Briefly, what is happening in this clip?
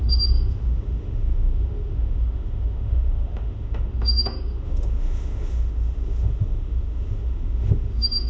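Occasional faint clicks and taps of small tools and phone parts being handled during an iPhone 6s Plus repair, over a steady low rumble.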